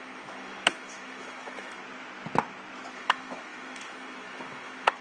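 Four sharp clicks and light knocks, spread out, from handling a self-balancing scooter's plastic wiring connector and cast-metal centre housing. A steady low hum runs under them.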